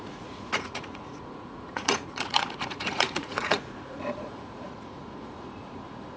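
Small sharp clicks and taps of hand tools and small metal parts being handled on a repair bench. A couple come about a second in, then a quick cluster of about a dozen follows in the middle, over a faint steady hum.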